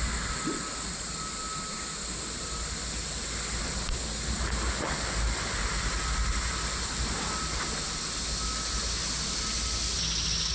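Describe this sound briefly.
Insects shrilling in a steady, faint chorus, with a fainter repeating short note underneath.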